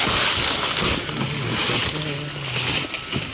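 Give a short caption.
Dry maize leaves and stalks rustling and crackling as people push through a standing dry cornfield, with footsteps on the litter underfoot.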